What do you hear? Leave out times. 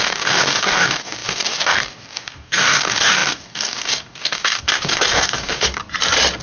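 Small steel fasteners (washers, nuts and bolts) clinking and rattling as they are poured out of plastic bags into plastic storage drawers, with the bags crinkling. There are many quick clicks and several longer rattling pours.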